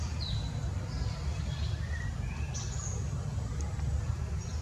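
Birds giving short, high chirps, several scattered through a few seconds, one of them a quick falling note, over a steady low rumble.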